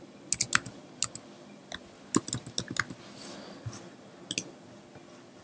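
Computer keyboard keys clicking as a file name is typed, in short irregular runs of keystrokes, with a last pair of clicks about four seconds in.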